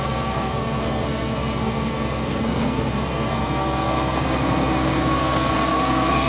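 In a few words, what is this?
truck engine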